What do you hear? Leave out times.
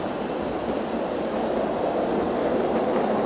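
A train running past on rails.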